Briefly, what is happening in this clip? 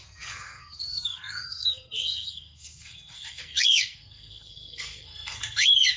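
Small pet parrots calling from their cages.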